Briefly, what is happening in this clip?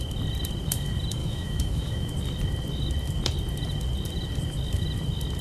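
Campfire crackling.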